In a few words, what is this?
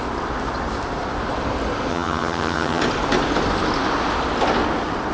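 wind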